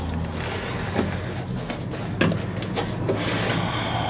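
Handling noise of a portable CRT television's plastic cabinet being moved on a workbench: a few scattered knocks and rubs, over a steady low electrical hum.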